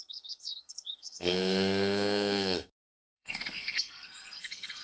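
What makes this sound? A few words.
cow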